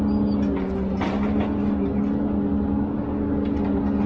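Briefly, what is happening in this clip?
Ponsse Elephant forwarder's diesel engine running steadily while the crane works, with a few light knocks.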